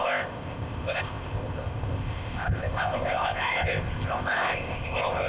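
Players and spectators calling out across an outdoor football pitch, over a steady low rumble, with one sharp thud about three and a half seconds in.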